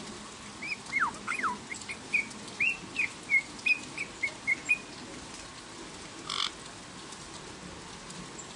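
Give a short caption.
Black-headed caique chattering in scattered bursts: short arched chirps and whistles, a couple of sharp squawks, and quick runs of clicking notes.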